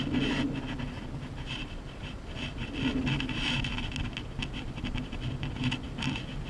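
Rubbing and rustling of a leather riding glove being pulled on and adjusted, with a few sharp clicks near the end, over a steady low hum.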